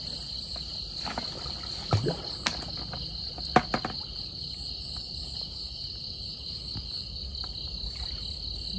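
Night insects chirring in a steady, high-pitched drone, with a few brief knocks and splashes about one and a half to three and a half seconds in as a net fish trap is lifted from the water.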